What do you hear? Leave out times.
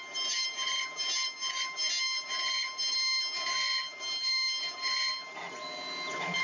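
CNC router spindle with an end-mill bit cutting a relief into a wooden panel.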